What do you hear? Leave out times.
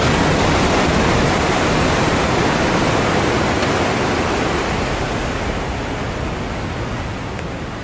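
Ocean surf.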